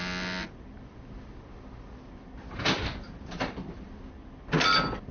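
Mobile phone vibrating on a bedside table with a steady buzz for under a second at the start, stopping as it is picked up. Then a few short scuffs and knocks of movement, the loudest about four and a half seconds in.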